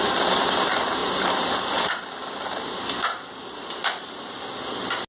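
Sliced onions sizzling in oil as they fry in a pan, a steady hiss that eases a little about one and a half seconds in, with a few sharp clicks. The sound cuts off suddenly near the end.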